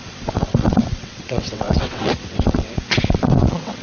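A man laughing: a quick run of short chuckles that begins about half a second in and grows louder near the end.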